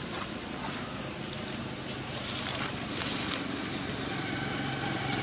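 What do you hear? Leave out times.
A steady, high-pitched chorus of insects buzzing without a break.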